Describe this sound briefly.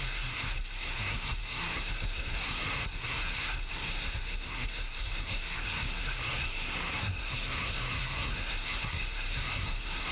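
Offshore performance powerboat running steadily at speed: a constant low engine drone under a loud rush of wind and water over the bow deck.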